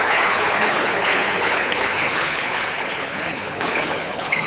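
Spectators cheering and clapping, with a couple of sharp racket hits on a shuttlecock about two and four seconds in.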